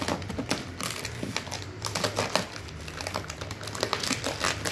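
Plastic stretch wrap crackling and tearing as it is cut and pulled off a cardboard flat-pack cabinet box: a quick, irregular run of sharp crackles and snaps.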